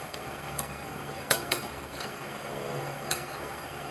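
Fork and spoon clinking and scraping against a plate while eating: about six sharp, separate clinks, the loudest two close together about a second in.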